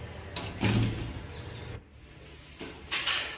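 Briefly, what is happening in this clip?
Doors opening and shutting: a few sharp clicks of a handle and latch.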